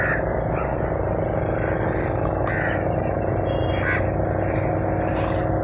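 Short animal calls, heard several times, over a steady low mechanical hum.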